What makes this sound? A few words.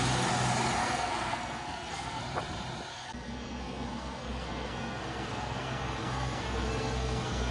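truck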